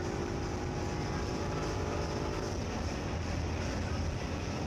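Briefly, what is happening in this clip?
In-cabin sound of a 2016 Ford Mustang GT's 5.0-litre V8 pulling at high revs as the car accelerates past 200 km/h, under heavy wind and road noise.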